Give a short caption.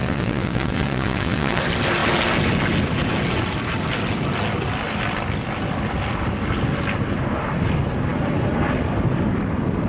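Aircraft flying overhead.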